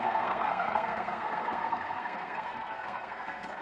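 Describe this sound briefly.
A model train running on the layout: the engine sound from its DCC sound decoder together with the wheels clattering on the track, fading steadily as the train moves away.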